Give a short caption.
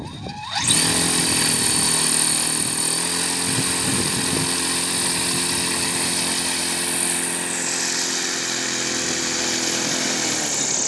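Electric motor driving the propeller of a homemade propeller sled: a loud, steady propeller hum with a hiss of air.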